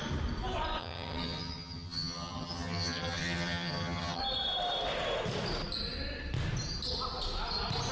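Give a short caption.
Indoor volleyball rally in a gym: sharp slaps of the ball off hands and arms, short high sneaker squeaks on the hardwood floor, and players' shouts, all echoing in the large hall.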